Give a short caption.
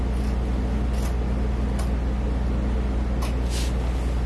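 A few faint, sharp snips of small scissors cutting at the stitching and fabric of a jersey, spaced irregularly, over a steady low hum.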